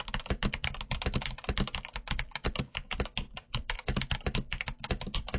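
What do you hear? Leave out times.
Continuous typing on a Yunzii YZ75 Pro mechanical keyboard with Gateron G Pro Yellow linear switches and SA-profile PBT keycaps.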